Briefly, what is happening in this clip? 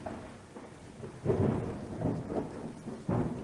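Thunder over steady rain.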